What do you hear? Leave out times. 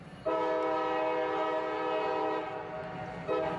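Multi-chime air horn of a CSX freight locomotive set, a GP40-2 with a road slug, sounding long chord blasts for a grade crossing over the low rumble of the approaching diesel train.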